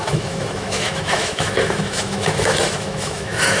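Pages of a paper instruction booklet being turned and handled: faint rustling with a few light flicks of paper.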